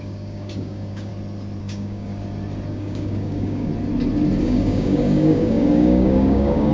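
Electric multiple unit, a ScotRail Class 318, pulling away from the platform. A steady low hum gives way about halfway through to a whine in several pitches that rises and grows louder as the traction motors accelerate the train.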